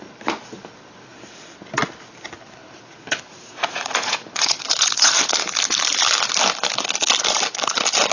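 Foil trading-card pack wrapper being torn open and crinkled by hand, a dense run of crackling that starts about four seconds in and lasts some five seconds. Before it come a couple of light taps.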